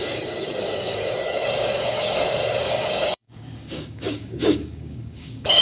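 A steady hum with a high whine, then, after a brief cut, a cat sniffing with four or five short sharp puffs of breath.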